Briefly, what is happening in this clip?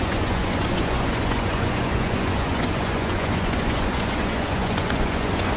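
Gentle, steady rain falling, an even hiss scattered with the small ticks of single drops.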